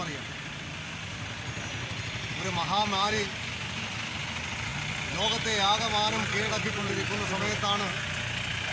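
An engine idling steadily, a low hum running under short stretches of a man's speech.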